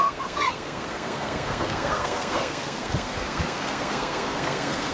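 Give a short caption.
Ocean surf washing up a shallow sandy beach, a steady rush of breaking and receding waves, with wind buffeting the microphone.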